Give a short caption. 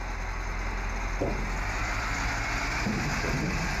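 Armoured 4x4 and 6x6 military vehicles driving past on a runway: steady engine and tyre noise with a deep hum, broken by a few sharp knocks.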